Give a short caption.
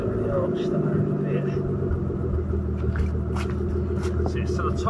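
Nissan Laurel C33's RB20DET turbocharged straight-six idling steadily, with a few light clicks scattered through it.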